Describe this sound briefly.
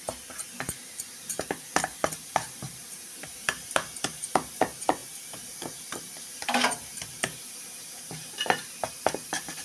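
A flat steel spatula spreading and patting down thick besan barfi mixture in a steel plate.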